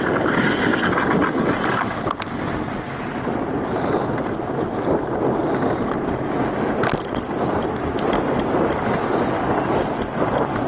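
Wind on the microphone over the steady rolling of wheels on a smooth cement path, with a sharp knock about two seconds in and two more close together about seven seconds in.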